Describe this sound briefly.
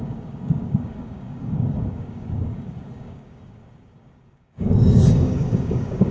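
Thunderstorm sound: low rolling thunder over rain.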